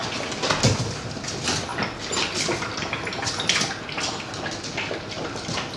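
Several puppies eating and lapping from a metal bowl: quick, irregular wet slurps and smacks, with a louder knock about half a second in.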